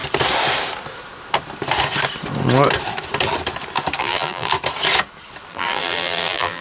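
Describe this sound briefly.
Hard plastic parts of a toy playset being handled: a scattered series of sharp clicks and knocks, with stretches of plastic rubbing and scraping.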